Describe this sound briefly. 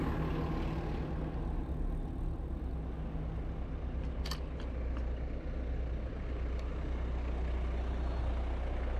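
Wind rumbling on the microphone of a moving bike, with road traffic around it.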